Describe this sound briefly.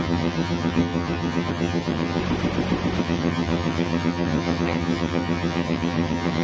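Sawmill engine running steadily at an even speed with a fast, regular throb, with no cut under way.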